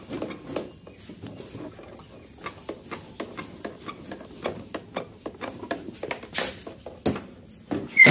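Scooter body and engine bay being handled and rocked: irregular light rubbing, creaking and small clicks from plastic panels and parts, with one sharper, louder click near the end.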